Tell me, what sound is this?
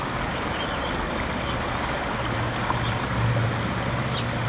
Sonidos de la Naturaleza
Sonidos de aves cantando